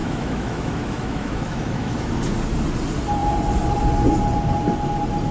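Seoul Metro 4000-series electric train with Mitsubishi GTO VVVF traction, running with a steady rumble of wheels and running gear. There is a click about two and a half seconds in, and a steady high tone sets in a little past halfway.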